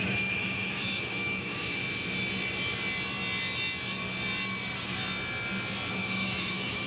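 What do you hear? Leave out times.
Table saw running with a steady motor hum.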